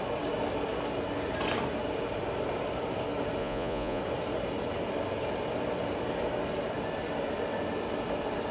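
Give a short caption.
Steady hiss of a wok of coconut-water tom yum broth heating on the stove, with a few sharp clinks of a metal ladle against the metal wok.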